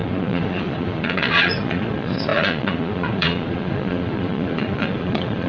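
Light metal clinks and taps at irregular intervals, about eight in all, as steel parts are handled with pliers against a welded steel car-rim grill.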